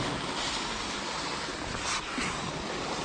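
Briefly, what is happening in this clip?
Sea waves washing and foaming against a rocky shoreline, swelling and easing, with wind blowing across the microphone.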